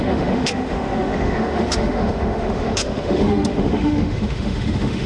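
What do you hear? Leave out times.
A freight train rolls past.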